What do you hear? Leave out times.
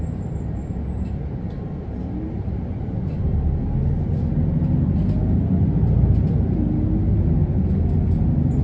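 Isuzu Erga city bus running, heard from inside the cabin: a steady diesel engine and road rumble.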